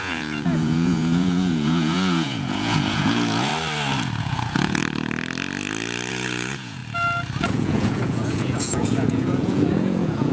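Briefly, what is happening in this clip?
Off-road enduro motorcycles racing on a dirt special test, their engines revving up and down again and again as the riders accelerate, shift and back off through the turns.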